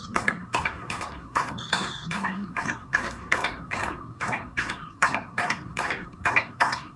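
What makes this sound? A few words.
dog drinking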